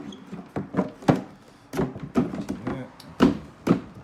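Cutlery being slid back into a wooden canteen case: a string of irregular knocks and clinks, about ten in four seconds, the loudest near the end.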